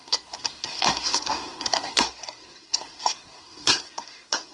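Irregular clicks and knocks of an LED bulb's parts being handled as its round LED board is pressed into the aluminium heatsink housing.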